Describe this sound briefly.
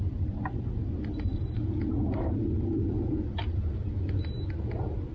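Steady low rumble with a hum from the boat's electric trolling motor, holding the boat in place over the fish.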